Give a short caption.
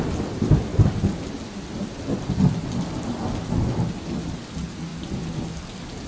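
Steady rain with rolling thunder.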